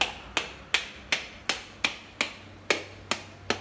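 A dry coconut struck again and again with a machete, about ten sharp knocks at two or three a second, cracking its hard shell open.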